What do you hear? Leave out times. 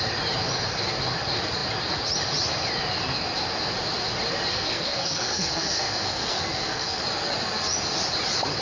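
Woodland ambience.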